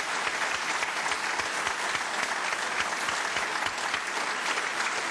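A large audience clapping steadily in a hall, a sustained round of applause.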